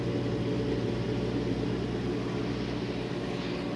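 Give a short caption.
The water pump of a hydroponic system humming steadily, with water splashing from the return pipe into the reservoir.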